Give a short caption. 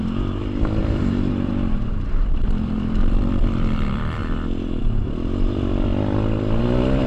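Pit bike engine revving up and backing off over and over as it is ridden around a dirt motocross track.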